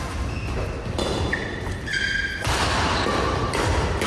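Badminton rackets striking a shuttlecock in a fast doubles rally: sharp smacks that echo in the hall, the loudest a hard hit about two and a half seconds in. Short high squeaks from shoes on the court mat come between the hits.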